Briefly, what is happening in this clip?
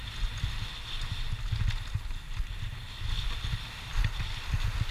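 Wind buffeting the microphone of a mountain bike's on-board camera, over the rumble and jolts of the bike running fast down a dirt forest singletrack.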